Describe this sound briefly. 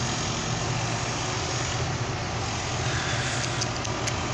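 Steady low motor hum in the background.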